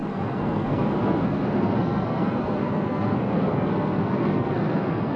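Steady din of construction machinery, an even mechanical noise with a faint hum running through it.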